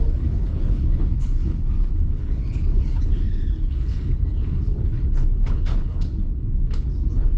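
Moving passenger train heard from on board: a steady low rumble, with a few sharp clicks and knocks in the second half.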